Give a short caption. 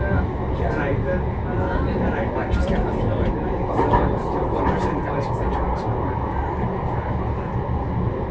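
Manchester Metrolink Bombardier M5000 tram running along the track, heard from inside the driver's cab: a steady low rumble of wheels on rail and traction motors with scattered light clicks.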